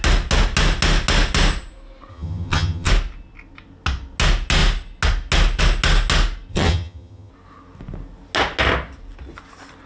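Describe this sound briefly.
Small hammer tapping a punch to drive a roll pin out of an Umarex HDX 68's pump handle.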